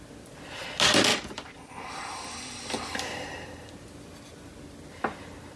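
Steel tweezers clicking against a small plastic model part: one sharp click about a second in, then a few lighter clicks. After that comes a soft hiss lasting a second or so, and a faint tick near the end.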